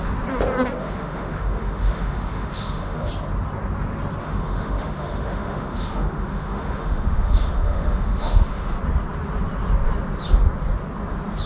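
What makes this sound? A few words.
bee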